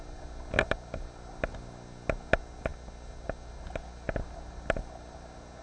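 About a dozen sharp, irregular clicks and knocks over roughly five seconds, then stopping, over a steady low hum.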